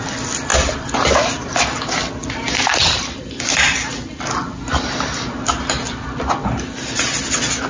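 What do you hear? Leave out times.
Hands handling a raw spatchcocked chicken on a plastic cutting board: wet squishing with several scattered thumps as the bird is pressed flat and turned over.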